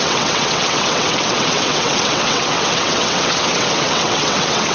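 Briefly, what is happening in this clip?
Heavy rain falling steadily, a dense even patter with a few sharper drop hits now and then.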